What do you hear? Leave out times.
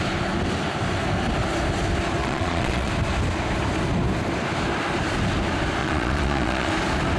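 Heavy earthmoving machinery at work.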